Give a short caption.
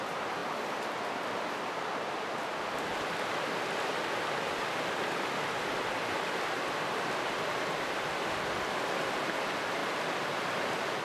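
River rapids rushing over rocks: a loud, steady wash of whitewater.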